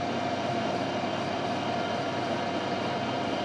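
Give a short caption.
Metal lathe running steadily with a constant whine while a carbide-insert tool turns a pin held in the chuck.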